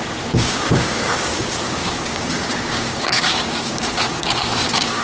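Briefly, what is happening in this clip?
Handling noise from a handheld camera.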